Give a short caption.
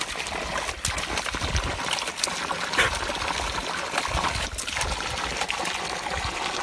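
Water pouring and trickling steadily from a pipe into a hollowed-log fountain trough.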